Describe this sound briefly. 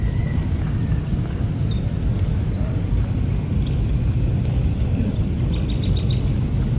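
Outdoor ambience.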